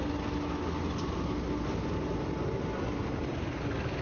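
Passenger train's coaches rolling past close by: a loud, steady rumble of steel wheels on the rails, with one sharp click about a second in.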